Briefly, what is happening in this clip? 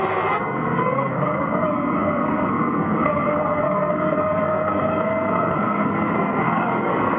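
Vintage dirt-track race car's engine heard from inside the cockpit at racing speed.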